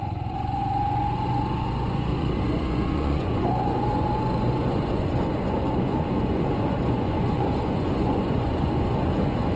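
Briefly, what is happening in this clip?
Motorcycle engine running under way, with a steady wavering whine and wind rushing over the microphone.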